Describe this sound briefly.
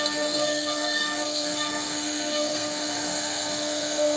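CNC router spindle running at a steady pitch while its small carving bit cuts a relief pattern into wood.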